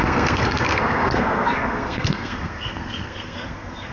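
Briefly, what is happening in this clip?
A fuel pump sender assembly being turned over in the hands.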